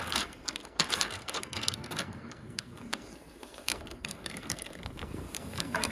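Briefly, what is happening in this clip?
Adhesive protective film being peeled off a flat plastic panel, giving an irregular run of crackles and small clicks as it comes away and crinkles.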